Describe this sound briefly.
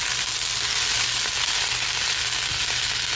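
Mixed vegetables sizzling in a hot wok as they are stir-fried, the spatula turning and scraping them through the pan.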